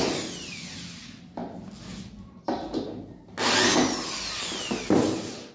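Corded electric drill driving screws into wood, in two long runs with two short blips between them. The whine falls in pitch through each run as the motor slows under load.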